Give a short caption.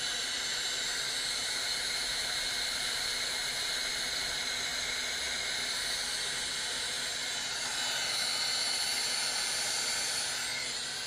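Electric heat gun blowing hot air steadily, shrinking heat-shrink tubing over wire connectors.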